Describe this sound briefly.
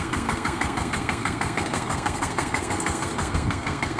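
Diesel engine of a four-wheel boom lift running steadily with an even chugging rhythm while the boom raises the work platform.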